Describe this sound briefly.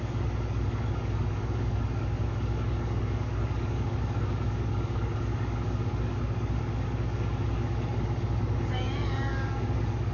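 Heavy truck's diesel engine running steadily on the road.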